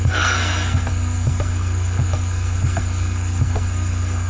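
Light computer key clicks, about one every two-thirds of a second, as the debugger is stepped through the loop one instruction at a time, over a steady low electrical hum. There is a short soft hiss about half a second in.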